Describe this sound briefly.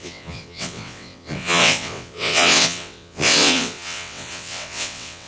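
Several breathy, gasping bursts of helpless laughter, one ending in a short falling squeal.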